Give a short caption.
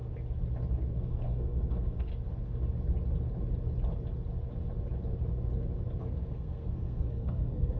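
A dishwasher running, heard from inside the tub: a steady low hum and rumble of its pump motor, with faint scattered ticks throughout.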